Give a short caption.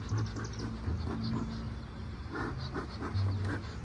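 Bee smoker's bellows squeezed again and again, puffing smoke in breathy bursts.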